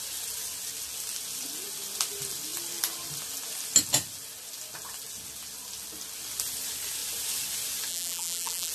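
Sliced chilies, bell pepper and spring onion sizzling in butter in a frying pan, a steady hiss. A few sharp clicks of a plate and utensils against the pan cut through it, the loudest a quick pair about four seconds in.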